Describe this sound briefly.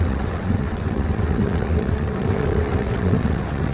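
Heavy thunderstorm rain pelting down steadily: a dense patter of countless drops over a low rumble.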